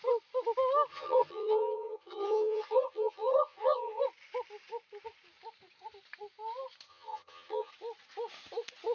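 Rapid series of short hooting calls, several a second, with longer sliding calls between about one and four seconds in.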